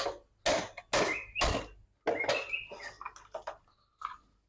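Rubber-covered mallet striking a Yamaha Vixion engine's crankcase: a run of sharp blows about two a second, then lighter taps near the end. The case is stiff and is being knocked apart.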